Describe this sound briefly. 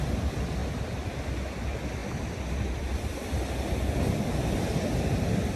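Heavy surf breaking on a sandy beach.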